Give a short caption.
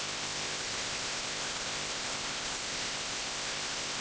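Steady hiss of static with no other sound, spread evenly from low to high pitch: the demo footage has no soundtrack, only the recording's noise floor.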